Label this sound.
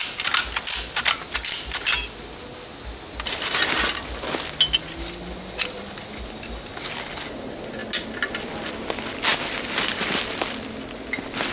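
ratchet strap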